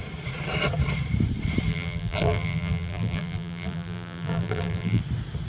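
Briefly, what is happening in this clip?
Wind buffeting the microphone with a steady low rumble, broken by scattered short ticks and rustles.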